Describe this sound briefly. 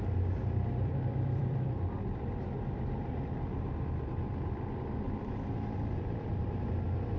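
Mercedes-Benz Citaro bus's diesel engine running as the bus drives, heard from inside the passenger cabin. A whine rises and falls in pitch as the speed changes.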